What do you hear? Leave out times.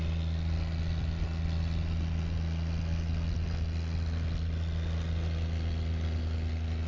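Diesel engines of a John Deere and a Kubota tractor running hard under full load in a tug-of-war pull.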